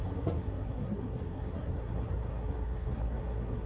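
Tour boat's engines running with a steady low drone, heard from the open deck as the boat gets under way.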